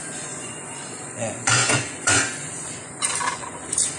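Metal-on-metal clinks of a stainless steel pot lid and metal kitchen tongs: three sharp clinks in quick succession around the middle, the last the loudest, then a few lighter taps near the end.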